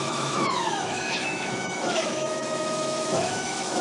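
Metal lathe machining an aluminium air-rifle cylinder end: a spindle whine that glides down in pitch about a second in, then steps down and back up several times as the spindle speed changes, over a steady hiss of coolant spraying on the work.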